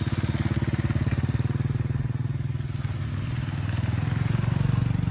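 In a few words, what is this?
engine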